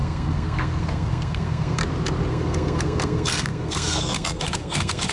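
Half-inch impact gun, fitted with stacked adapters down to a 10 mm socket, running a battery terminal nut down. A couple of short bursts about two and a half seconds in give way to rapid hammering, about ten blows a second, over a steady low hum.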